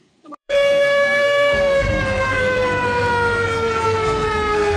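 A warning siren starts abruptly about half a second in and holds one long wail that slowly falls in pitch, over a loud, steady rush of water.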